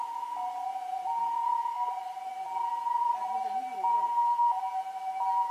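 Japanese ambulance siren on a second-generation Toyota HiMedic, sounding its two-tone hi-lo "pii-poo" call. Each tone lasts about 0.7 s, and the siren grows louder toward the end.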